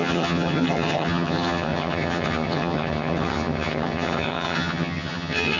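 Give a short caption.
A vehicle driving over a rough gravel road, heard from inside the cabin: a steady rumble of engine and tyres.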